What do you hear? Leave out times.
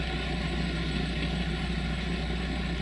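Freight train rolling slowly through a station at a distance: a steady low rumble and hum.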